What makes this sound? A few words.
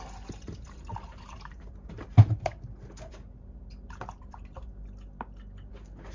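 pouring water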